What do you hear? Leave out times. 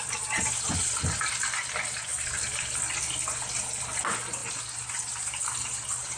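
Coated chicken wings deep-frying in hot oil in a wok: a steady sizzling hiss, with a few sharp clicks.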